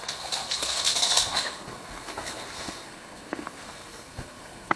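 Rapid scratchy clicking and scuffling from a dog's tug-of-war with a rope toy on a hard floor, loudest for about the first two seconds. After that come fainter sounds of the dog chewing the rope, with one sharp click near the end.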